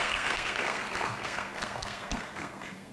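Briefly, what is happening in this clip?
Audience applauding.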